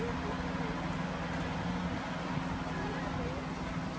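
Engine of a fire truck with its aerial ladder raised, running steadily at close range, with faint voices in the background.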